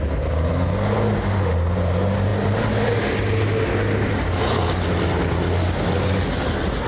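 Dakar rally truck's diesel engine running, its pitch rising about a second in, then holding steady.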